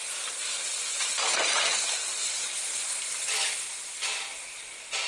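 Small steam tank locomotive moving off: a steady hiss of steam, with an exhaust chuff about one and a half seconds in, the loudest, then three more chuffs less than a second apart.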